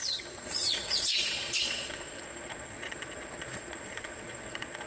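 About four quick, shrill animal squeals or chirps in the first two seconds, then faint outdoor background with a thin, steady high whine.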